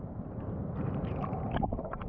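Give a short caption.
Seawater sloshing and gurgling against the microphone of a camera dipped under the surface.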